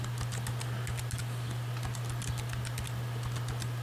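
Typing a word on a computer keyboard: a quick, uneven run of key clicks, over a steady low hum.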